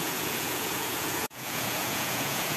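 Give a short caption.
Running water: a steady rush of flowing water.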